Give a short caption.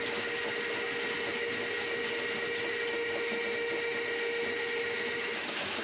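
Electric drain-cleaning machine running with a steady whine, clearing a grease-clogged kitchen drain line.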